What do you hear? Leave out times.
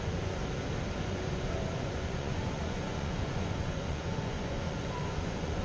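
Steady flight-deck noise of an Airbus A320 on approach.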